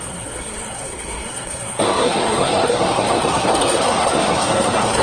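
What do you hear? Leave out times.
Outdoor ambience.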